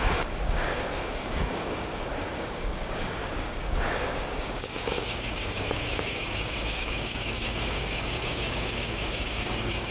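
Insects singing in a steady high-pitched chorus with a fast, even pulse. The chorus is quieter at first and grows louder about four and a half seconds in.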